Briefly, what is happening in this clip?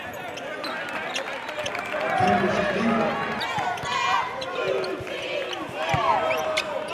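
Live basketball game sound in an arena gym: a basketball bouncing on the hardwood, sneakers squeaking, and players' and spectators' voices.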